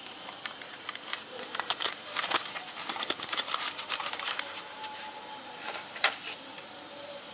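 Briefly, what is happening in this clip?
An electrolysis cell fizzing as it strips silver plating.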